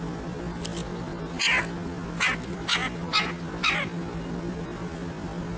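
Red-bellied woodpecker giving five short calls in quick succession, starting a little under two seconds in and ending about two seconds later.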